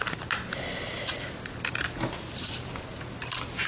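Scattered light clicks and paper rustles of cardstock being handled while a Crop-A-Dile hole punch is set in place, with a denser run of clicks near the end.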